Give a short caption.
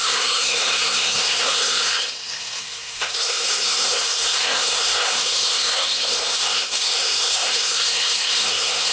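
Corded angle grinder cutting into the rotted-out steel of a riding-mower deck: a loud grating screech over the motor's whine, sparks flying.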